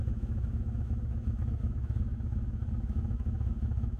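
Car engine idling at the twin-tip exhaust with a low, uneven beat. It is the rough running of an engine with a misfire from bad ignition coils.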